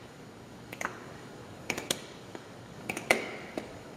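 Several light, sharp clicks and taps, coming in small clusters about a second apart.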